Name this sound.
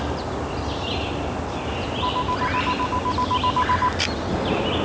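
camera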